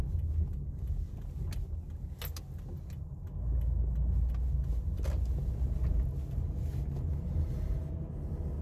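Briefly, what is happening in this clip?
Car driving slowly through city streets, a steady low engine and road rumble heard from inside the cabin.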